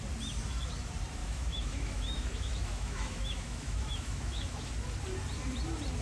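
A small bird calling repeatedly with short, high chirps, about two a second, over a steady low background rumble.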